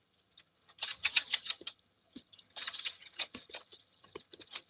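Close rustling and crackling from hands picking at and breaking apart small fruit and stems, in three spells of rapid clicks.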